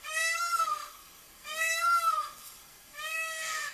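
A farm bird calling over and over: three drawn-out, arching cries about a second and a half apart.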